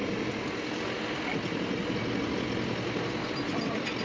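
Steady, rough mechanical running noise of workshop machinery, with a few faint ticks.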